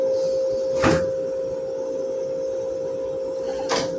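A steady, even hum at one pitch, with two brief, sharp noisy bursts, one about a second in and one just before the end.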